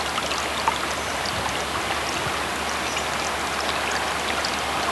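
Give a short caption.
River floodwater flowing and gurgling past a kayak.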